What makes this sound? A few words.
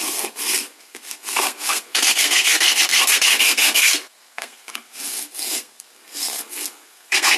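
filing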